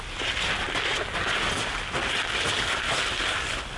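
Rustling clothing and shuffling footsteps on dirt, with scattered light clicks and crackles, as a shooter settles in behind a rifle resting on a rock barricade. No shot is fired.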